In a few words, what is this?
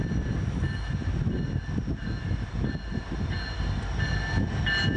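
train horn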